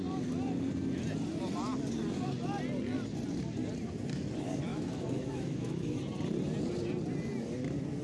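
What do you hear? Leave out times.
Enduro dirt bike engines revving up and down over and over as riders work through a muddy section, the pitch repeatedly rising and falling.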